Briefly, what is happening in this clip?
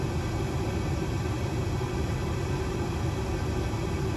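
Airliner cabin noise in flight: a loud, steady drone of engines and rushing air, deepest and strongest in the low range, unchanging throughout.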